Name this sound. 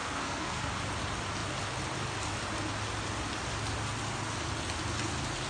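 rain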